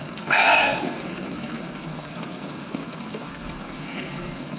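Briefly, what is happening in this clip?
Steady trickle of flowing water, with scattered small knocks and rustles of handling.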